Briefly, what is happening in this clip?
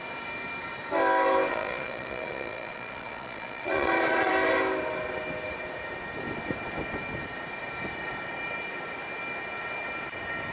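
Florida East Coast Railway locomotive air horn blowing for a grade crossing with the train not yet in sight.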